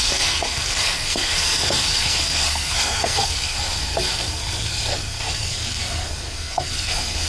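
Onion-tomato masala with freshly added spice powders sizzling in a frying pan while a wooden spatula stirs it, with a steady frying hiss and scattered light clicks and scrapes of the spatula on the pan.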